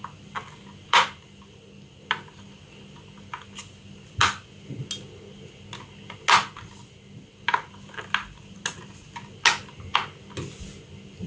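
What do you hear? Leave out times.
Batteries clicking and knocking into the plastic battery compartment of a Brother PT-H110 label maker as they are pressed in one by one: a series of separate sharp clicks.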